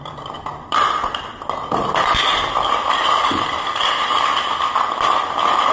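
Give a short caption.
Dominoes clattering onto a hard floor as a stacked domino tower falls apart, a dense run of quick clicks and taps.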